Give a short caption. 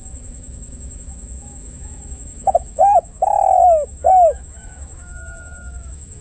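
Spotted dove cooing.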